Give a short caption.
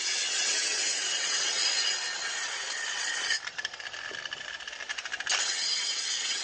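Handheld angle grinder with an abrasive disc grinding the rusty steel of an old axe head.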